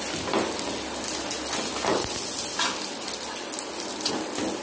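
Bun parottas frying in a little oil on a dosa tawa over low heat: a steady crackling sizzle. A steel spatula lightly taps and scrapes against the pan a few times.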